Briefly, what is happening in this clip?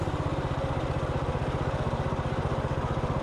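Coleman RT200 minibike's small single-cylinder four-stroke engine running steadily while the bike is ridden, at a fairly even pitch with small rises and falls.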